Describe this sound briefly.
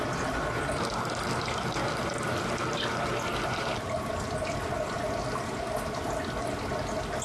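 Aquarium water trickling and dripping steadily, with small drip ticks.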